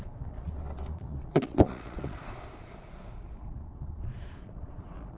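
Low rumble of wind and handling noise on the microphone, with two sharp clicks close together about one and a half seconds in.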